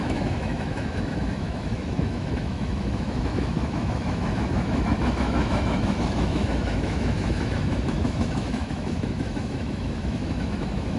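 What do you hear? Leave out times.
Covered hopper cars of a BNSF freight train rolling past, a steady loud noise of steel wheels running on the rails.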